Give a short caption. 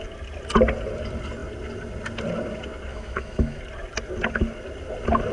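Muffled underwater sound from a camera submerged in a swimming pool during underwater rugby.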